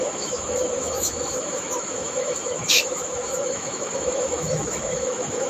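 A steady, high-pitched insect-like trill, with a faint lower hum under it and one short sharp click about two and a half seconds in.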